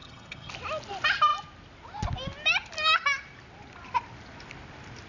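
Barefoot children kicking and splashing water on a wet road in steady rain, with a few short high-pitched children's shouts over the hiss of the rain.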